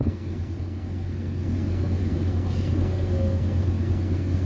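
Mitsubishi Electric inverter air conditioner's outdoor unit running with a steady low hum. There are two short knocks right at the start.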